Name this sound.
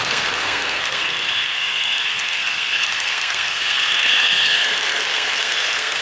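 model train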